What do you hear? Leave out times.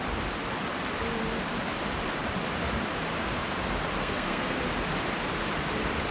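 Steady rushing of a rocky mountain creek pouring over small cascades and boulders.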